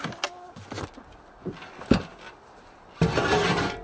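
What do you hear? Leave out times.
A person moving about and handling things.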